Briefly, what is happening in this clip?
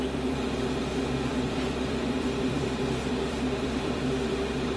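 Steady electric hum with an even hiss of air from airbrush equipment running while small plastic model parts are sprayed.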